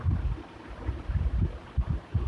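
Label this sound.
thumps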